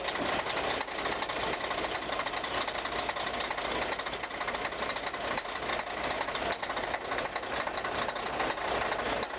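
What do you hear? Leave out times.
Scania K113CL bus's 11-litre DSC11 straight-six diesel running steadily with a hoarse sound, with no revving.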